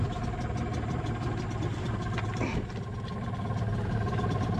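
Small boat engine running steadily.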